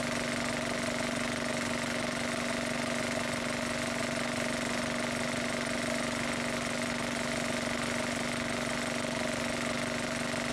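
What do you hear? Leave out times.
Steady, unchanging mechanical running noise with a constant hum in several pitches.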